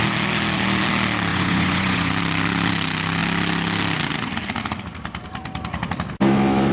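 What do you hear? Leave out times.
Engine of a modified 4x4 mud bog truck held at high, steady revs as it drives wide open through the mud pit.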